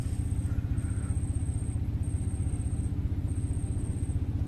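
A low, steady engine rumble, pulsing quickly, with a thin high whine that comes and goes.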